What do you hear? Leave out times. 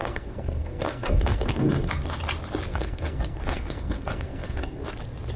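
A man chewing and biting food close to the microphone.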